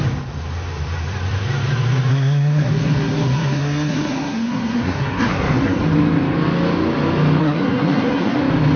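Race-prepped Ford Mustang fastback's V8 accelerating hard, loud, its pitch climbing and dropping back several times as it goes up through the gears.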